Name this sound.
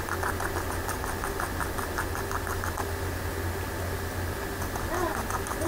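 plastic mold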